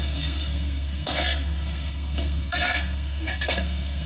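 A metal spoon stirring sorrel leaves and chana dal in a metal pot, scraping and clinking sharply against the pot a few times, over a steady low hum.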